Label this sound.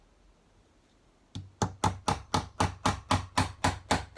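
hammer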